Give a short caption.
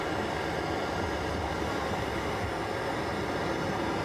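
Water pouring from a bottle and splashing into a pot of soup, over a steady rumble of street traffic.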